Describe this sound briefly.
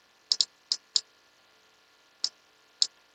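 Computer mouse clicking: about seventeen short, sharp clicks at irregular spacing, several coming in quick pairs like double-clicks, over a near-silent room.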